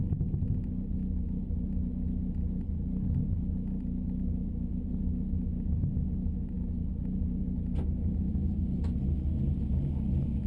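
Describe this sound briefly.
Rally car engine idling while stationary, heard from inside the roll-caged cabin: a steady low rumble.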